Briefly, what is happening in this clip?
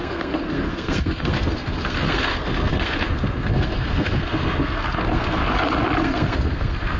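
Mountain bike running fast down a dirt singletrack: tyres rolling over dirt, stones and dry leaves, the chain and frame rattling with many short clicks over the bumps, and wind rushing on the microphone.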